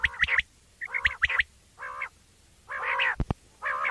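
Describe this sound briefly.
Quail calling a long run of short nasal "wong wong" notes, in quick bursts with brief pauses between them.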